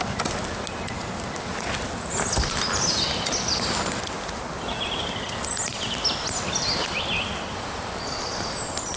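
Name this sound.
campfire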